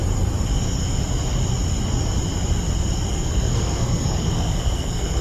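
A steady chorus of insects singing: several high-pitched trills held without a break, over a low rumble.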